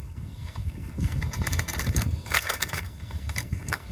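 Light clicks and rattles of fishing rigs being handled in a clear plastic compartment box, in a few short clusters, over a steady low rumble.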